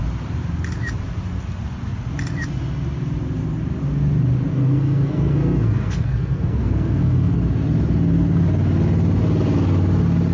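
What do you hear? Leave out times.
Steady rumble of street traffic.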